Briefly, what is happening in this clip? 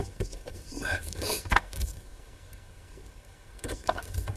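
Handling noise from a phone camera being moved and set down inside a car: scattered knocks, clicks and rustles.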